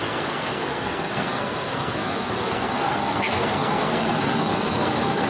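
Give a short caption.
An articulated low-floor tram rolling slowly round a tight curve, its wheels squealing faintly on the curved rails.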